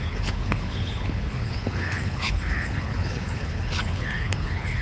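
Birds calling in short, repeated calls over a steady low rumble, with a few sharp clicks in between.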